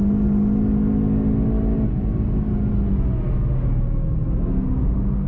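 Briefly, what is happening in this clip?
Volkswagen Golf GTI TCR's turbocharged four-cylinder engine, heard from inside the car.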